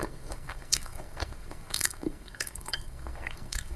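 Close-miked eating sounds: chewing a mouthful of instant noodles, with many short, irregular wet clicks.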